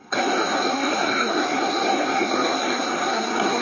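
Drill press running steadily while drilling through a piece of flat steel stock clamped in a vise. There is a single brief click about three and a half seconds in.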